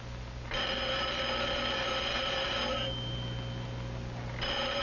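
Desk telephone ringing: two rings of about two seconds each, the first about half a second in and the second starting near the end.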